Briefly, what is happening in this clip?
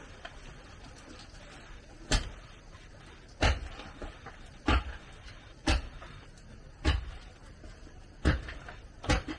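Wood being chopped.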